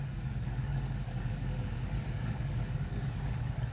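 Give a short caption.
Freshly rebuilt 351 Windsor (5.8 L small-block Ford V8) idling steadily, an even low rumble with no revving.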